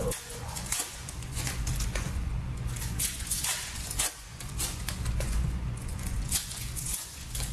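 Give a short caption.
Plastic-and-foil trading card pack wrappers being torn open and crinkled by hand, a run of many short crackles and rustles.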